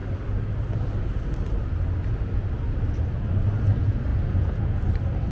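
Outdoor city ambience: a steady low rumble of distant traffic.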